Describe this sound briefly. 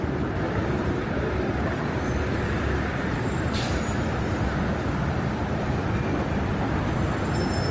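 City street traffic.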